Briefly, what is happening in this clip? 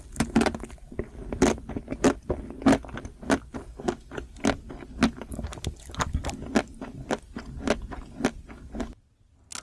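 Close-miked biting and chewing of chocolate-coated Magnum Mini ice cream bars: the hard chocolate shell cracks and crunches in dense, sharp crackles.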